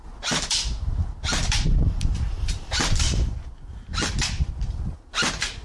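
G&G CM16 airsoft electric rifle with an upgraded motor firing single shots on semi-auto: about six sharp cracks, roughly one a second.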